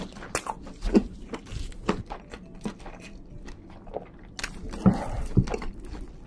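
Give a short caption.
Close-miked mouth sounds of a person biting and chewing giant shrimp meat: irregular wet smacks and soft crunches, with a few louder bites scattered through.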